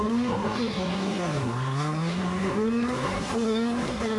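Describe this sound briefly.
A 1200 hp Nissan 370Z drift car's engine, heard from inside the cockpit, revving up and down as the car drifts, over tire squeal.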